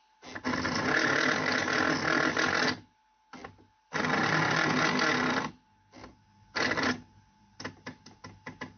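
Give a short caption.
Metal lathe apron and carriage handwheels being turned by hand, the gearing clattering in rapid ticks.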